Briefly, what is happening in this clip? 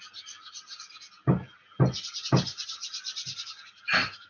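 A black pen scribbling fast back and forth on a paper plate, colouring in a patch, in runs of quick scratchy strokes. A few dull knocks come between the runs.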